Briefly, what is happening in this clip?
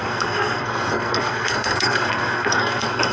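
A two-jaw gear puller and its wrench being worked off a mower blade: irregular light metal clicks and clinks.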